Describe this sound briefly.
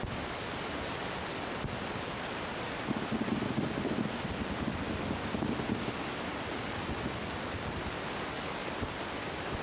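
Distant fireworks bursting, heard as scattered faint sharp cracks.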